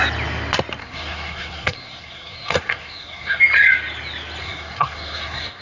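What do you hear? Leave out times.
A hatchet splitting small sticks of kindling.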